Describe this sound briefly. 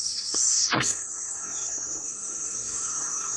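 Steady high-pitched chorus of insects.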